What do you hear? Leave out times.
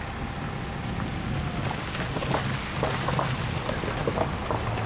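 Car tyres rolling slowly over a wet, gravel-strewn road, heard from inside the car: a steady hiss of water and road noise.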